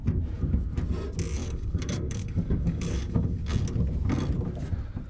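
Socket wrench ratchet clicking rapidly as a deep socket runs nuts down the threaded ends of a stainless steel U-bolt.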